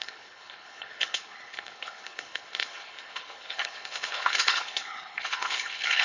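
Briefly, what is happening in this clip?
Dry sticks and twigs cracking and snapping at irregular intervals.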